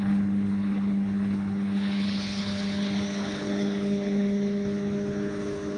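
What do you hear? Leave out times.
Fishing boat's motor running steadily at cruising speed, a constant hum, with wind on the microphone and water rushing past the hull.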